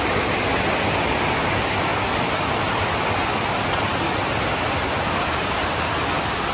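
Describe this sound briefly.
Steady rush of stream water pouring over a stone weir and along a channel.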